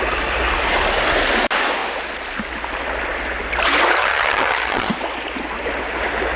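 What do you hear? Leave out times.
Ocean surf.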